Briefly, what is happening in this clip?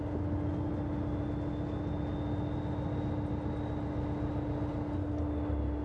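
Steady machinery noise aboard a 17.5 m steel commercial fishing boat: a low engine rumble under a constant droning hum.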